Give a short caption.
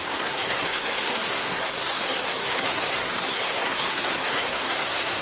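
Los Angeles River water running steadily, an even, loud rush of water noise.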